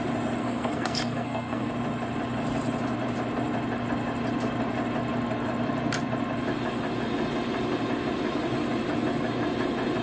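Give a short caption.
Metal lathe running steadily while a cutting tool turns a spinning metal hub, curling off chips, with a steady hum and whine from the machine.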